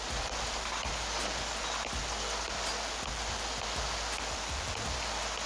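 Nike Flight soccer ball being juggled off the laces of the foot: a steady run of short, light thuds, about two touches a second.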